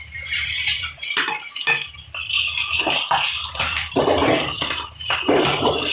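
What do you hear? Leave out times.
Striploin steak frying in hot oil in a pan with a steady sizzle, while a metal fork clicks and scrapes against the pan as the pieces are turned.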